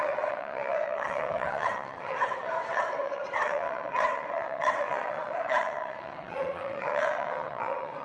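Dog yipping and barking excitedly, about three times a second without a break.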